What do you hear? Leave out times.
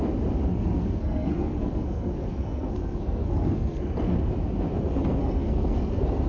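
Osaka Municipal Subway 21 series train running between stations, heard from inside the car.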